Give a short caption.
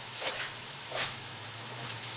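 A cat moving about on a bed: a few soft, brief rustles and taps over a low steady hum.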